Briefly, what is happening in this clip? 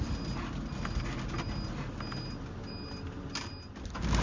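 Motorhome cab on the move.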